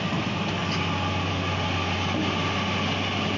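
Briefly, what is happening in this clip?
Komatsu crawler excavator's diesel engine running with a steady low hum while the boom and arm are hydraulically folded in from full reach. A few short knocks come through.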